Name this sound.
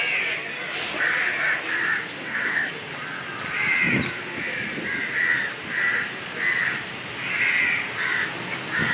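bird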